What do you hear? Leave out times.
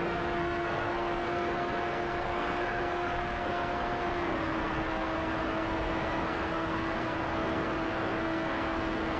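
Electric brushless motor (stock 2205 2350kv) and propeller of a small FPV flying wing, heard from its onboard camera.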